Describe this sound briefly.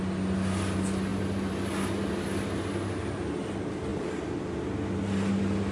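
Shacman F3000 heavy truck's diesel engine, heard from inside the cab, pulling steadily under way.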